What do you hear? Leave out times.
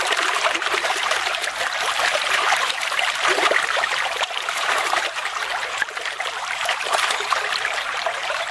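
Small brook babbling over stones, a steady rush of running water close to the stream.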